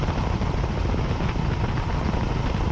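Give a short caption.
Helicopter in flight, heard from on board: a steady, dense rotor and engine noise, heaviest in the low end, with a faint steady whine on top.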